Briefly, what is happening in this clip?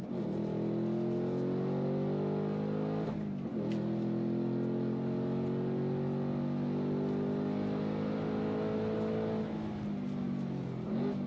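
The 2024 Ford Mustang Dark Horse's 5.0-litre V8 pulls under full throttle, its note climbing steadily.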